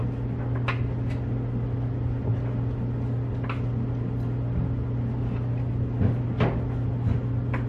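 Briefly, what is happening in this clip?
Plastic shopping bag rustling as laundry bottles and containers are lifted out and set down on a washer lid and shelf.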